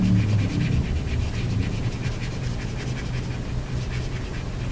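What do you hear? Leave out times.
Copic alcohol marker's brush nib rubbing and scratching across cardstock in repeated short strokes, in spells with brief pauses, while filling in a colored area. A low steady hum runs underneath.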